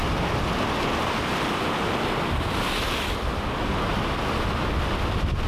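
Heavy surf crashing and washing over the rocks of a jetty, with wind buffeting the microphone. The hiss of the water surges louder about two and a half seconds in.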